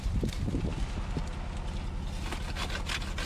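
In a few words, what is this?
hand tool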